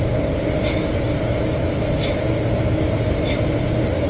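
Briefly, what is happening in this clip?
Steady mechanical roar of a paint spray booth and spray rig while a spray gun is in use.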